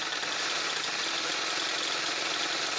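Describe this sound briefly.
Motor-driven LEGO V-twin engine model running steadily: a continuous whirring clatter of plastic gears and pistons.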